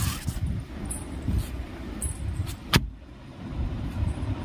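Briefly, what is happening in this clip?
Handling noise from the recording phone: rumbling and rustling with a few soft knocks.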